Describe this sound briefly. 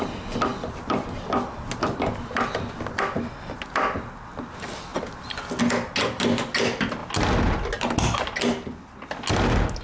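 Screwdriver working the mounting screw on the back of a VW Mk2 door handle, with many small clicks, taps and rattles of metal on the door shell.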